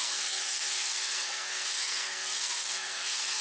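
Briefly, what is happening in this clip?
HappyModel Moblite7 tiny whoop's brushless motors and ducted props buzzing in flight, the whine rising and falling with sharp throttle changes. Under it runs a faint steady hum.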